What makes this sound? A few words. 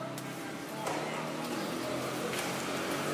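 engine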